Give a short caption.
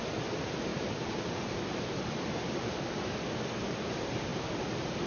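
A small waterfall, several streams of water pouring over a low stone weir into a churning pool: a steady, even rush of falling water with no change.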